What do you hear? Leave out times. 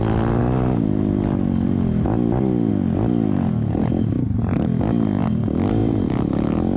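Single-cylinder four-stroke pit bike engine, heard from the rider's own bike, revving up and down as it is ridden over rough ground. The sound breaks off for an instant a few times.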